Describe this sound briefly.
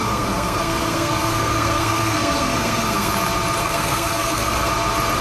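Crane hoist motors whining: a steady hum of several held tones.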